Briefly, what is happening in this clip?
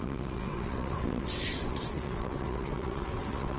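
Wind rushing over the microphone and the rumble of surrounding road traffic while riding an electric bike in city traffic, steady throughout.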